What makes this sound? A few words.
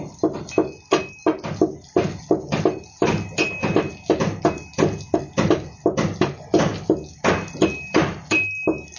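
mortar and pestle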